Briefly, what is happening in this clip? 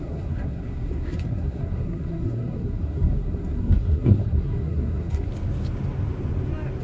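Car driving, heard from inside the cabin: a steady low engine and tyre rumble.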